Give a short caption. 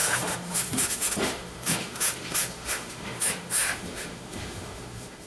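Felt-tip marker drawing on paper.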